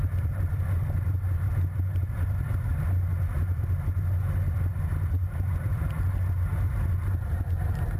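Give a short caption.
Steady loud wind rush and wet-road tyre noise from a bicycle ride, heard on a handlebar-mounted camera in heavy rain.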